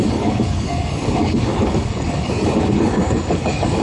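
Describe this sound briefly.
A container freight train passes close by, hauled by a JR Freight EH500 electric locomotive.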